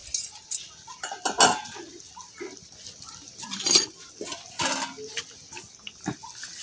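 Curry simmering in an iron kadai: irregular small pops and clicks of bubbling, with a few sharper clicks from a spatula against the pan.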